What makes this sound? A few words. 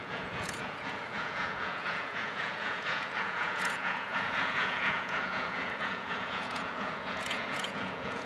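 steam locomotive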